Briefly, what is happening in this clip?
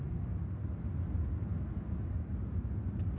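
Automatic car wash tunnel machinery heard from inside the car.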